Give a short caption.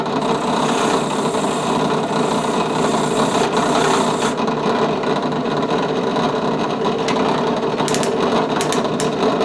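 Drill press spinning a brush wheel while the metal chuck and shaft of a vintage carpenter's brace are held against it, a steady scrubbing noise as grime and rust are cleaned off.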